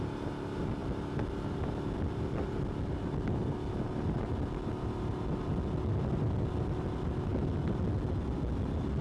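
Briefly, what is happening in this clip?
Motorboat engine running steadily at speed while towing, over a rushing wash of wake water and wind buffeting the microphone.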